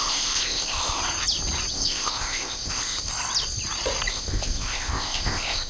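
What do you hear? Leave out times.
Insects droning steadily at a high pitch, with scattered short scrapes and knocks as a brick is rubbed across a car's metal bonnet.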